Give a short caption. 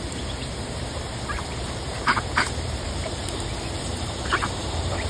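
Ducks quacking in short, separate calls.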